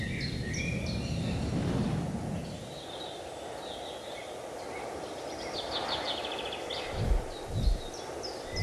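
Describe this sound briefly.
Small birds chirping repeatedly.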